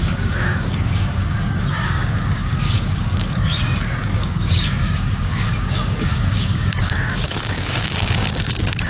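Crows cawing now and then over a steady low rumble.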